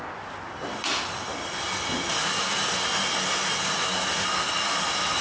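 A sharp click about a second in, typical of a cycling shoe cleat snapping into a clipless pedal, then a road bike's tyres and rollers start to whir steadily as the bike is pedalled on indoor training rollers.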